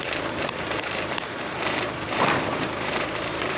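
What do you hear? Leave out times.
Outdoor ambience of scattered sharp clicks and knocks over a steady hiss.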